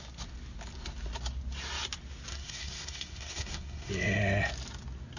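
Plastic Blu-ray case being handled and turned over in the hands, with faint clicks and rustling. A brief voice sound from the man comes about four seconds in.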